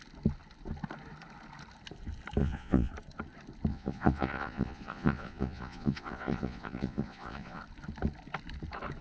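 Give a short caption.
Muffled underwater sound picked up by a camera in a waterproof housing.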